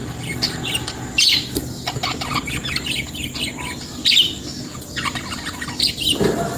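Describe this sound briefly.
Caged lovebirds chirping: sharp, short high-pitched calls at irregular intervals throughout, some in quick pairs.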